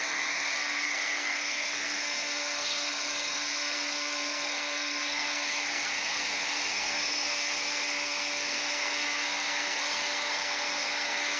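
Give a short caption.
Router motor on a CNC router running at speed while a ball-nose bit carves a finishing pass in wood: a steady whine with the hiss of cutting.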